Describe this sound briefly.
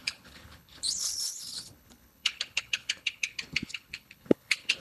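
Month-old Miniature Bull Terrier puppies scrabbling about a whelping box.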